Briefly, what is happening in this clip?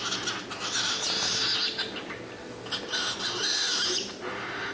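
Cockatiel chattering and chirping in raspy stretches while it feeds.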